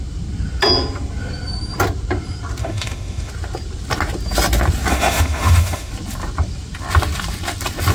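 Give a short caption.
Steel hitch parts being handled and fitted onto a compact tractor's three-point hitch and removable weight: scattered metal clanks, clinks and knocks.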